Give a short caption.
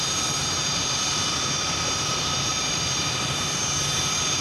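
Learjet 45's twin rear-mounted Honeywell TFE731 turbofans running at idle: a steady high whine over a low rumble.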